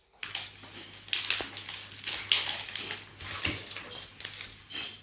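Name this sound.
handling noise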